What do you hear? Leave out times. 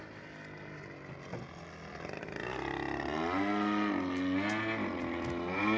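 Extra NG radio-controlled aerobatic model plane's motor and propeller in flight overhead.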